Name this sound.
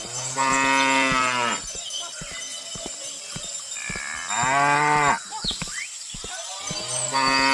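cow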